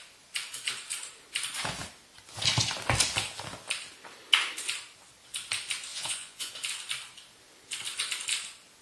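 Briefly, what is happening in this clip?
A kitten's claws scratching and scrabbling at a ribbed fabric rug and the wooden floor beneath it, in a string of short scratchy bursts.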